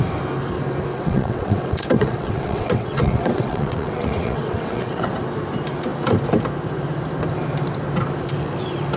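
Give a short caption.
A steel hive tool prying at the wooden feeder and hive boards, giving a handful of sharp knocks and clicks, over a steady low hum from the honeybee colony in the opened hive.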